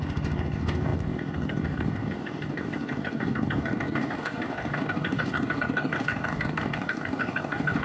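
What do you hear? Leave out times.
Several single-cylinder diesel walking tractors (Kubota ZT155 type) chugging steadily as they drive in a line.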